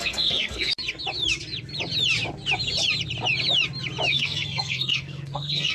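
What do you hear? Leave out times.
Chicks peeping in a steady stream of quick, high, falling chirps.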